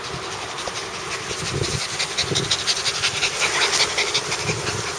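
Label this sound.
dog panting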